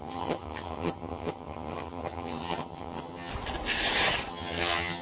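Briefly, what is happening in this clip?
Packed snow being bitten and chewed close to the mouth: a fast, uneven run of crisp crunches.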